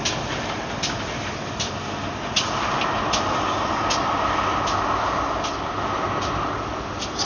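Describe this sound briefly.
Trains passing on the line.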